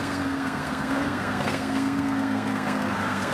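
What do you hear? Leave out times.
Orion V CNG transit bus under way at speed: steady engine hum over road and tyre noise, with scattered clicks and rattles.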